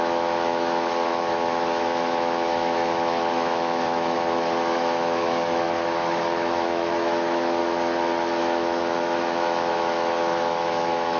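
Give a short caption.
Airboat engine and large air propeller running steadily at cruising speed, heard from on board: a loud, even drone at a constant pitch.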